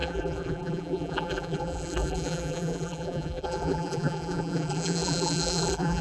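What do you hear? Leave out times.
Underwater ambience picked up through a camera housing on a reef dive: a steady muffled rumble with faint scattered clicks and occasional stretches of hiss.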